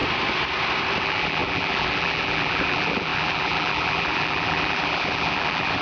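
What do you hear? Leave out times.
Large industrial forklift's engine running steadily while it carries a heavy machine and sets it onto a flatbed trailer.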